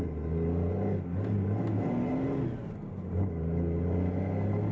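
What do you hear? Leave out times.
First-generation Cummins 5.9-litre inline-six turbo diesel heard from inside the pickup's cab.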